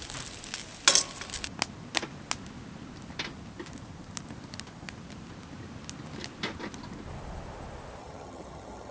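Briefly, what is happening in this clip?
Food sizzling and spitting in a frying pan on a grill over a wood fire.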